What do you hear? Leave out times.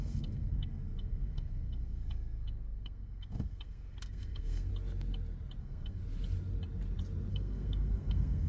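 Car cabin rumble from the road and engine while driving.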